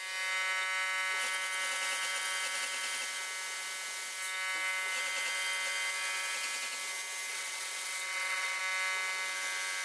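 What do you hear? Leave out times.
A high-speed CNC router spindle milling aluminium plate with a small carbide endmill: a steady high whine and cutting screech, with compressed-air mist blasting at the cut.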